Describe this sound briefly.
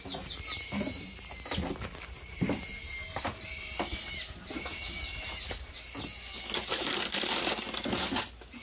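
A dog gnawing a hard chew: irregular sharp clicks and crunches.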